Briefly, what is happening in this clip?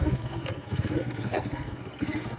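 Kawasaki Boxer motorcycle's single-cylinder engine running at low speed over a rough, potholed dirt track, with knocks and rattles from the bumps.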